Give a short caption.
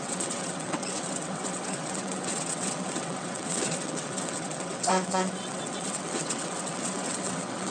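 Truck engine running under load, heard inside the cab with rattle and road noise. The engine pitch climbs and levels off as the driver works through the gears.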